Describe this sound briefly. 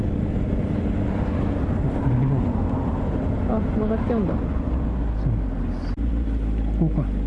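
Suzuki GSR400 inline-four motorcycle engine running while riding.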